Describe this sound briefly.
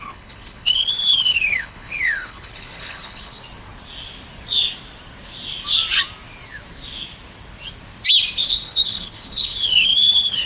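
Songbirds calling: a string of short whistled notes that arch up and down in pitch.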